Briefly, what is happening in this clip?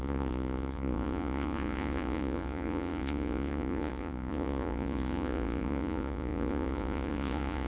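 Dual-sport motorcycle engine pulling under load up a steep, loose rocky climb, with stones knocking and crunching under the tyres.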